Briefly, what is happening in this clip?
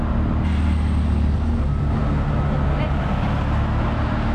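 Auto-rickshaw's small engine running steadily under way, heard from inside the open cab, with road and traffic noise around it; its low drone shifts pitch a couple of times as the speed changes.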